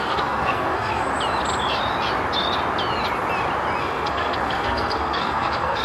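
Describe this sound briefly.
Small birds chirping and twittering in many short, quick notes, over a steady rushing background noise.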